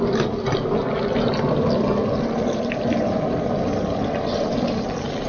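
Hot oil sizzling steadily around a whole yellowtail snapper pan-frying in a cast-iron skillet, with a few light clicks about half a second in.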